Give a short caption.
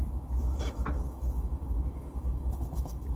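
A utensil scraping and tapping against a pan as mashed potato is scooped out and served onto a plastic plate.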